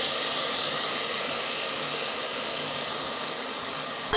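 Rice frying in ghee in a pressure cooker pan: a steady sizzling hiss that slowly fades. Near the end comes a sharp metallic clang with a brief ringing tone as the pan is struck.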